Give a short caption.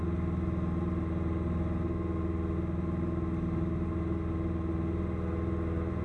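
Single-engine light aircraft's piston engine and propeller, a steady drone heard from inside the cabin during the climb-out after takeoff.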